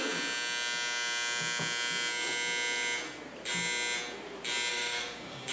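An electric buzzer sounding: one long steady buzz of about three and a half seconds, then shorter buzzes of about half a second each, repeating roughly once a second.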